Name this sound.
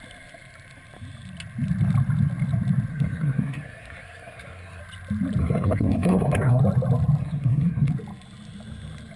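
scuba bubbles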